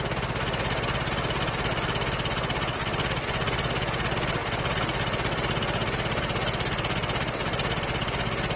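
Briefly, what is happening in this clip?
Antique car engine running at a steady idle.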